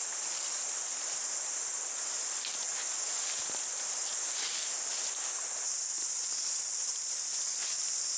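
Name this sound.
insects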